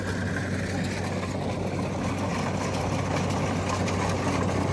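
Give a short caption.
An engine running steadily with a low, even hum that swells and fades in loudness several times.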